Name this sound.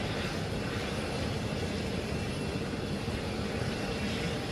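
jet engine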